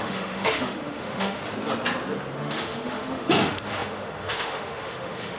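Coconuts being chopped with a large knife: sharp chops at irregular spacing, about one a second, the loudest a little under three and a half seconds in, over a steady background din.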